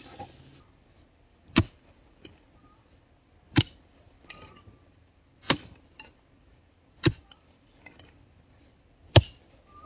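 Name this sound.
knocking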